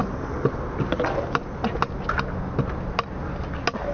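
Freestyle scooter hopping up concrete steps, its wheels and deck landing on each step with a series of irregular sharp clacks over a steady outdoor background noise.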